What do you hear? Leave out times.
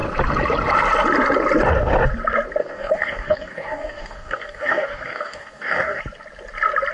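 Underwater sound heard through a diving camera: muffled swirling and gurgling of water as a snorkeler moves and digs into the sandy seabed, with occasional short knocks and a few faint steady tones throughout.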